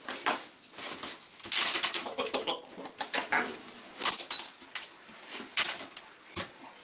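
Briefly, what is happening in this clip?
Plastic clothes pegs clicking and clattering irregularly as an African grey parrot rummages through a plastic basket of them with its beak and tosses some out onto the sink.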